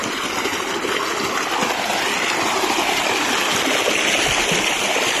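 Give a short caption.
Shallow mountain stream running and burbling over rocks and stones in a steady wash.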